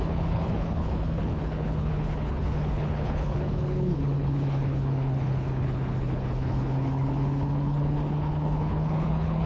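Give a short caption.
Honda CB1000R's inline-four engine running steadily while riding, its pitch shifting slowly with the throttle.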